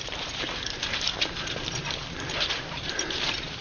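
Footsteps and dogs' paws on a wet, muddy track strewn with dead leaves: irregular soft steps.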